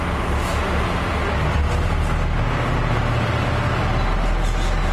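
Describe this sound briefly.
Engines of the Sea Bass water bus running steadily, heard from on board: a loud, even drone.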